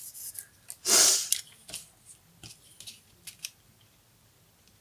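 Clear acetate sheet handled and flexed: one short rustle about a second in, followed by a few faint light clicks and taps of small craft tools on card.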